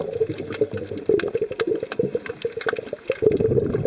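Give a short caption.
Underwater water noise picked up by the camera.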